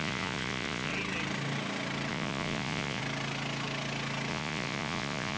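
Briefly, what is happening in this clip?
Engine of a MechMaxx portable band sawmill running steadily at speed.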